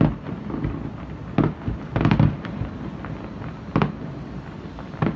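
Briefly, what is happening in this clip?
Aerial fireworks shells bursting.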